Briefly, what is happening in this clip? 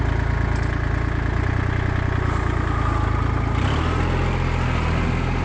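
Vehicle engine running steadily near idle.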